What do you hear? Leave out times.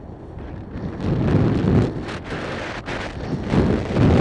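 Wind rushing over a helmet-mounted camera's microphone on a moving motorcycle, with the bike's engine and road noise underneath.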